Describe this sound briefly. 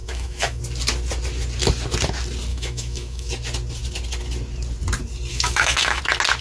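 Paper crackling and crinkling as it is pressed onto wet spray paint and peeled off: scattered sharp crackles.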